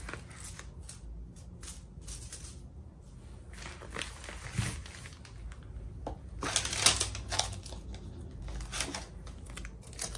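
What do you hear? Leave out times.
Packing materials handled by hand: poly bubble mailers, paper and clear plastic sleeves rustling and crinkling, with tearing sounds and scattered small taps and clicks.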